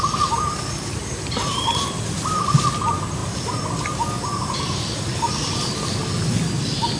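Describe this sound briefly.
Birds calling: a long string of short, repeated calls at much the same pitch.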